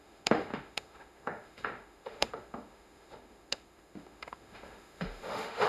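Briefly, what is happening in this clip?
People moving about on a plywood board laid over the floor: a few scattered knocks and taps.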